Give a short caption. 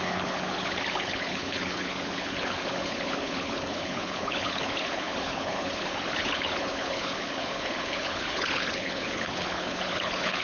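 Small ripples lapping against a rocky lake shore, with irregular soft splashes, over a faint steady low hum.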